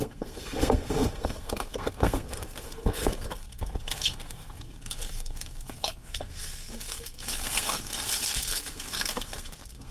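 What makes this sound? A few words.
plastic bag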